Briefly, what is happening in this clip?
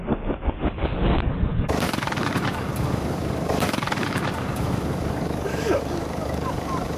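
Petrol-and-expanding-foam fireball burning with dense crackling and popping.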